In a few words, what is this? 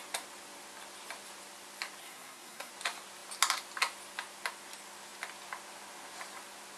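model train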